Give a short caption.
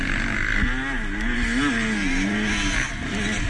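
KTM SX 150 two-stroke motocross bike's single-cylinder engine, heard from on board, revving up and dropping back again and again as the rider accelerates, shifts and backs off around the track.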